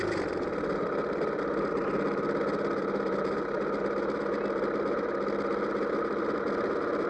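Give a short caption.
Dirt bike engine running while riding, its pitch falling and climbing with throttle and gear changes a few times, mostly held steady in between.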